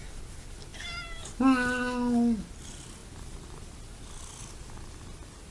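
Domestic cat purring close to the microphone as a low, steady rumble. About a second in comes a short, falling meow, followed at once by a held, lower-pitched hum lasting about a second.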